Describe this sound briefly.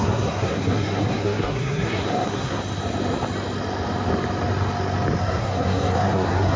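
Motorcycle engine running steadily at cruising speed, with wind and road noise.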